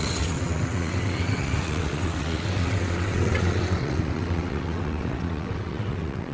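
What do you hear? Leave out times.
Street traffic noise as an Eletra articulated battery-electric bus drives slowly past close by.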